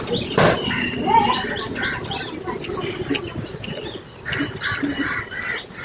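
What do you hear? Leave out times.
Hair being combed and cut by hand.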